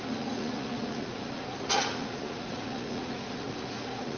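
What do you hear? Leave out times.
Laser engraver running during an engraving pass on metal plates.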